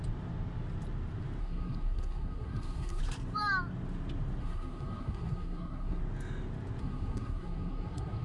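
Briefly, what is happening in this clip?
Car engine and tyre noise heard from inside the cabin while driving at speed, the engine note shifting up and down with the revs.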